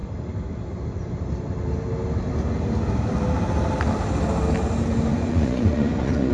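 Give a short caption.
JR 115-series electric multiple unit pulling away from a station.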